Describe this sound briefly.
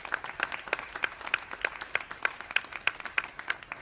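Audience applauding, with some single claps loud and close at hand standing out of the general clapping.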